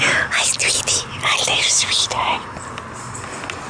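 A person whispering softly in a few short, breathy bursts over the first two and a half seconds.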